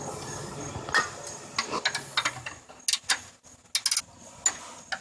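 Socket and ratchet being fitted onto a sway bar link nut: a run of irregularly spaced sharp metal clicks and clinks, the loudest about a second in. A low hum underneath stops about halfway through.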